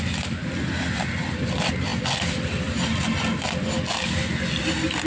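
Hand sickle slicing through clumps of green grass stalks: short, sharp rasping cuts at irregular intervals, roughly one every half second to second and a half.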